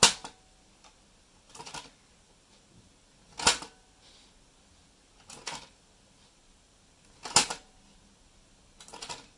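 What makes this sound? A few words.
cassette deck door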